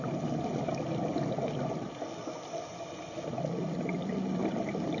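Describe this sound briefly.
A scuba diver breathing through a regulator underwater: a short hiss on each inhalation.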